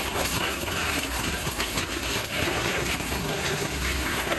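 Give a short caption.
Corn kernels popping rapidly inside a wok covered with a steel lid: a dense, continuous rattle of small sharp pops against the metal.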